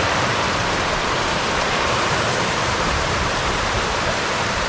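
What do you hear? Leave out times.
Fast river water rushing over rapids, a steady noise.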